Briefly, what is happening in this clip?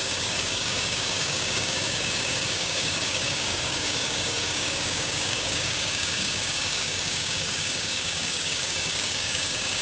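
Rotor-and-screen machine of a rigid PE/PP plastic washing line running steadily, its rotor flinging shredded plastic flakes against a perforated steel screen. A loud, even, hissing machine noise with a faint hum under it.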